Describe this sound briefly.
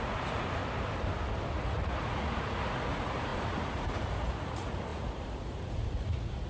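Steady background hiss with faint rustling and a few light clicks as wires and small plastic crimp connectors are handled.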